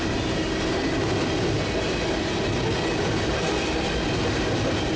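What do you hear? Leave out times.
Cars of a manifest freight train (tank cars and covered hoppers) rolling past steadily, steel wheels running on the rails with a steady hum.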